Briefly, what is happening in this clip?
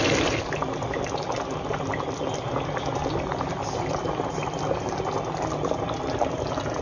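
Bolognese sauce simmering and bubbling in a large pot, a steady bubbling.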